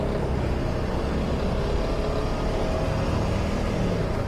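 Honda CRF300 Rally's single-cylinder engine running steadily while riding slowly through town streets, at about 22 km/h.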